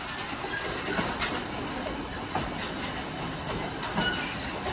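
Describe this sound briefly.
Freight train of empty double-deck car-carrier wagons rolling past close by: a steady rumble of wheels on rail, with clicks as the wheels cross rail joints and a few brief, faint wheel squeals.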